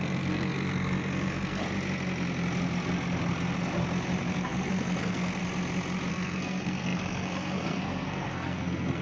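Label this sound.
backhoe loader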